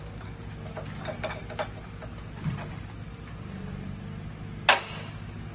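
Forwarder's diesel engine running steadily while its hydraulic crane lowers a log onto a log pile, with light clinks and knocks from the grapple and one sharp knock about four and a half seconds in as the log is set down.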